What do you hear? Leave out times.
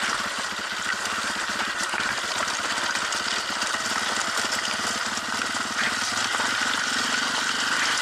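Off-road dirt bike engine running steadily as the bike rides down a rocky trail, with occasional short knocks over the stones.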